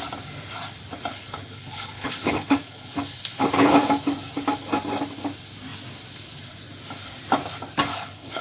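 A spatula stirs and scrapes fried onions and raw gram flour around a nonstick frying pan in a little oil, with a light sizzle. The busiest scraping comes about three and a half seconds in. The flour is being roasted in the pan.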